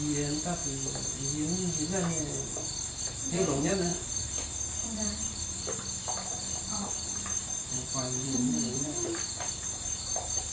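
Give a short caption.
Crickets chirping in a steady, pulsing high trill throughout. Low, wavering, voice-like sounds come and go underneath.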